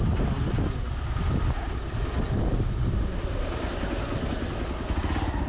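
Motorcycle running on the road, with a steady low rumble of wind buffeting the microphone.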